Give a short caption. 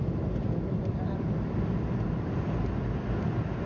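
Steady roar of a commercial jet's cabin on approach, the engine and airflow noise heard from inside the passenger cabin.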